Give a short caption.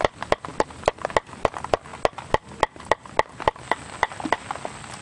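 Cleaver mincing fish flesh on a wooden chopping board.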